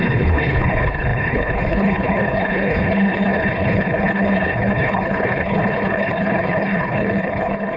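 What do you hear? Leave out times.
Motorcycle engine running on the move, heard from a camera mounted on the bike, with steady wind and road noise.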